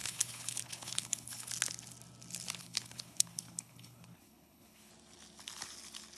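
Plastic instant-ramen wrappers crinkling as seasoning and sauce sachets are squeezed out into the opened noodle bag, with many sharp crackles that thin out about two-thirds of the way through.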